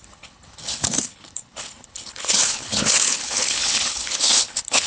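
Knife cutting through the stalks of jackfruits growing on the tree trunk: irregular scraping, crackling strokes, with a sharp click about a second in.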